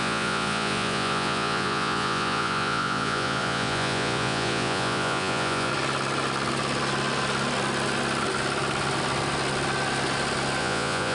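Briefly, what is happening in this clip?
Mahindra tractor's diesel engine running steadily as the tractor churns through wet clay on iron cage wheels.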